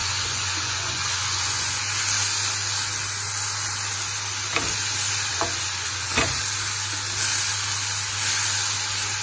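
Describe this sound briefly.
Chickpeas and vegetables sizzling in a frying pan on a gas hob as they are stirred with a plastic spatula, with a few light knocks and scrapes of the spatula against the pan.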